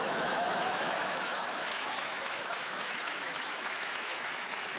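Large theatre audience applauding, a steady wash of clapping that eases off a little near the end.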